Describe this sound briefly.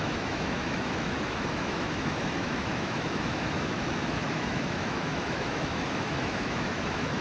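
The Brooks River rushing through Brooks Falls: a steady, unbroken roar of white water with no pauses or changes.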